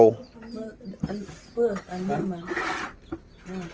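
A man's voice stops about a moment in, followed by quieter talking in the background and a brief rustling noise near three seconds.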